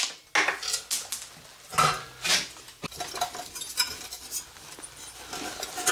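Metal tools clinking and knocking against a small engine's head and the workbench as they are handled and set down: a string of separate sharp clinks, the loudest right at the start and about one and a half seconds in.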